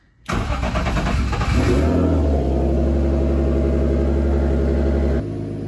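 Turbocharged BMW M50 inline-six turned over by the starter for about a second and a half. It catches with a brief rev and settles into a steady idle, starting cleanly without the backfire bang it had been giving on start.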